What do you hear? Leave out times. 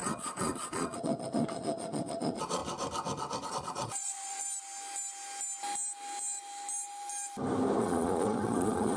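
Metalwork on a hacksaw frame's steel parts.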